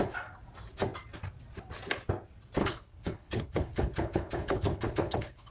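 Chinese cleaver slicing a carrot on a wooden cutting board, the blade knocking the board with each cut. There are a few separate chops at first, then a fast, even run of about six chops a second from about two and a half seconds in until shortly before the end.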